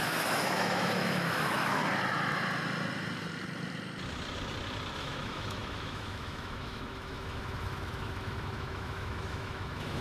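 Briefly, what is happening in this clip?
Road traffic with vehicles driving past, starting after a moment of silence.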